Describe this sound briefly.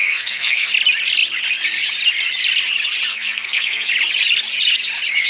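Budgerigars in a caged colony chattering continuously, many birds calling at once in a dense stream of quick high chirps and squawks.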